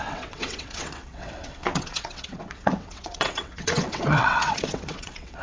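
Hand-handling of an engine wiring harness: many sharp clicks, rattles and plastic-and-metal clinks as wires and connectors are tugged and worked loose. A few short grunts or muttered vocal sounds come through near the start, in the middle and near the end.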